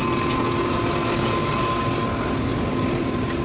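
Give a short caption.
Asphalt plant machinery running: a steady loud drone with a low rumble and several held whining tones.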